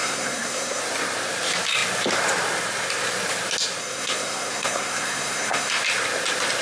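Light plastic clicks and taps of LEGO pieces being handled, a dozen or so at irregular intervals, over a faint steady hiss.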